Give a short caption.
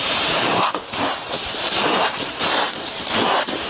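Mouthfuls of soft freezer frost bitten and chewed: a dense run of crisp, squeaky crunches.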